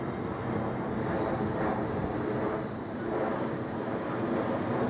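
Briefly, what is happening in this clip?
Twin-engine jet airliner passing low overhead: a steady rushing engine noise with a thin high whine, swelling and easing slightly as it goes over.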